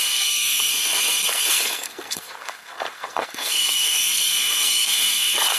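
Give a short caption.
Twist drill boring a deep hole in a metal block, giving a steady high-pitched squeal.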